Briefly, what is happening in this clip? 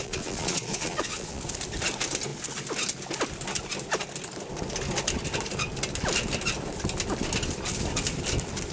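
Pony-drawn wheelchair carriage jolting over a rutted track, with a dense, irregular run of clicks, knocks and rattles from the wheels and frame.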